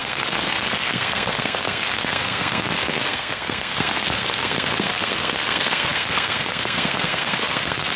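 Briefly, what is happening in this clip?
Steady rain falling, with many separate drops striking close by over an even hiss.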